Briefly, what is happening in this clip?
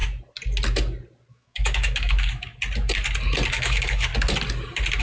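Typing on a computer keyboard: quick runs of keystrokes.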